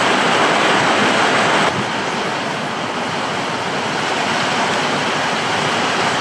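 Wind rushing through leafy trees, a steady hiss that drops a little in level about one and a half seconds in and cuts off suddenly near the end.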